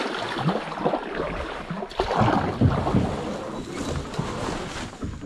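Fast-flowing river water rushing and gurgling around a kayak in a rough stretch of current, with irregular small splashes.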